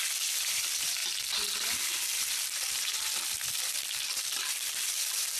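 Panch phoron and dried red chillies sizzling steadily in hot oil in a kadai, with many small crackles.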